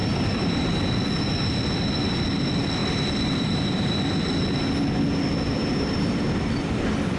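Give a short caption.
A passenger train's coaches rolling over the rails, heard loud and close. Wheels clatter over joints and pointwork.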